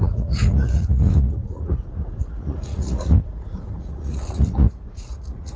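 Jeep Commander driving on a rough dirt forest road, heard from inside the cabin: a steady low engine and tyre rumble, heaviest in the first couple of seconds and easing after, with scattered short knocks and rattles from the rough surface.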